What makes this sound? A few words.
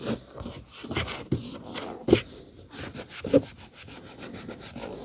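cloth rubbing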